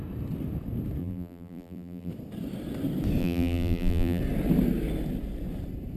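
Dog sled gliding over snow: a steady rushing noise from the runners mixed with wind buffeting the microphone. It grows louder in the middle and cuts out briefly near the end.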